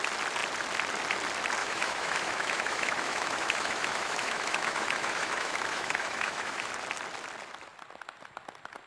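Applause from massed ranks of soldiers: a dense, steady wall of clapping that thins to scattered claps about seven and a half seconds in and dies away near the end.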